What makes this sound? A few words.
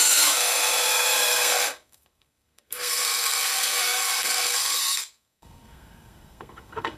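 power drill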